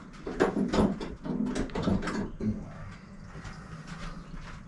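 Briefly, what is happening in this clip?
Handling noise: scattered light clicks, knocks and rustles as pinpointer metal detectors are picked up and moved about.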